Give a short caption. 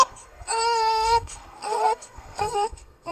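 An infant crying.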